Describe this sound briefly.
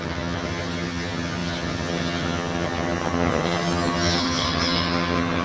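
Mercedes-Benz garbage truck sounds across several abrupt cuts: a diesel engine running.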